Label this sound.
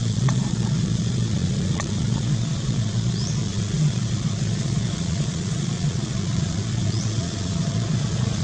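engine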